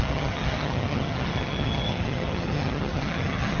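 City road traffic: a steady low rumble of engines and tyres, with a coach bus close alongside the car.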